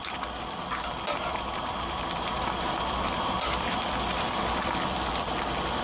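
Water at a rolling boil in a stainless steel pot, bubbling steadily and growing a little louder, as perilla leaf shoots blanch in it. A few sharp clicks of metal tongs against the pot.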